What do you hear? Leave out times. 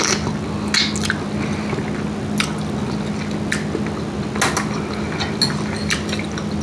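Close-up eating of mussels and ramen: intermittent chewing and mouth smacks, with scattered short clicks as the mussel shells and fork are handled.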